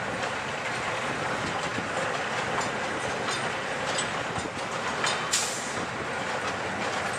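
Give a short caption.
A rail train (flatcars loaded with long welded rails on racks) rolling steadily past, with continuous wheel rumble and clickety-clack over the rail joints.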